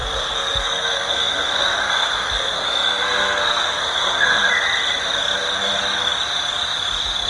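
Forest insects, crickets or similar, chirping in a steady high drone. A short two-note rising chirp sounds about four and a half seconds in.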